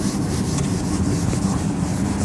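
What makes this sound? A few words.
whiteboard eraser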